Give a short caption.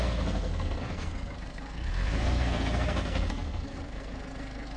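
Suzuki Vitara 4x4's engine revving hard in three surges and dropping back between them, as the vehicle is stuck in mud and trying to drive out.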